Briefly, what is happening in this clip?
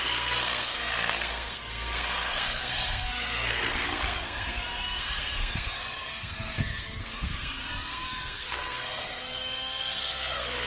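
Align T-Rex 700N nitro RC helicopter's glow engine and rotor whining as it flies 3D aerobatics, the pitch rising and falling again and again with the manoeuvres and passes.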